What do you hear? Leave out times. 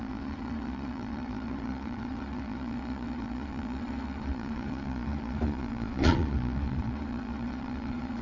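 Mack LEU side-loader garbage truck idling with a steady hum from its running hydraulics.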